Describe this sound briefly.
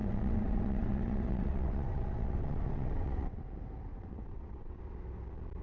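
Ford 7.3 L Powerstroke V8 turbodiesel in an F-250 pulling at highway speed, heard from inside the cab over road noise.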